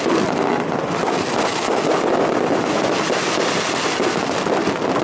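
Aerial fireworks display: a dense, continuous run of crackling pops and bangs as shells burst overhead.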